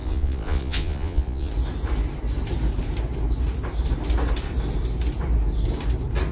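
Wood fire burning in a pit bread oven (tanoor) as it is heated for baking: a steady low rumble of flames with frequent small crackles and pops.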